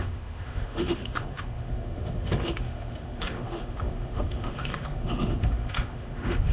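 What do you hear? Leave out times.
Scattered small plastic clicks and rubbing as a fuel-injector wiring connector is worked together by hand, its wired terminals being pushed into the housing. A faint steady hum runs underneath.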